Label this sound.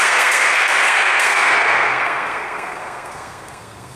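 table tennis ball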